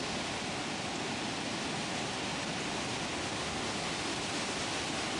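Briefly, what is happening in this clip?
Ocean surf breaking against jagged lava rocks: a continuous rushing wash of waves and foaming water that swells and eases only slightly.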